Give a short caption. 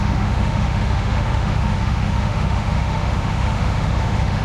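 1969 Minneapolis-Moline U302 diesel tractor engine running steadily as the tractor drives off down the lane.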